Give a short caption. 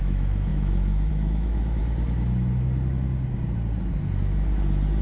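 Semi truck's diesel engine pulling through town at low speed.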